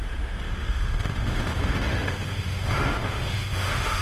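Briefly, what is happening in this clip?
Steady drone of a small jump plane's propeller engine heard from inside the cabin.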